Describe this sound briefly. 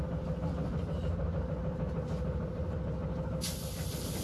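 Interior noise of a ZiU-682G-016 trolleybus: a steady drone with a constant whine.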